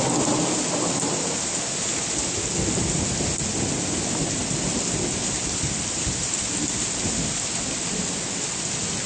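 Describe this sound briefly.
Steady rain falling.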